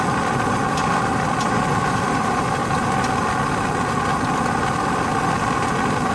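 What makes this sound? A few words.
gas burner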